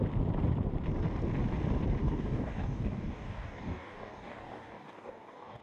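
Kona Process 134 full-suspension mountain bike rolling down a rocky trail: tyres rumbling and the bike rattling over rock, with wind buffeting the microphone. The noise fades from about four seconds in as the bike slows, and drops away sharply at the very end as it comes to a stop.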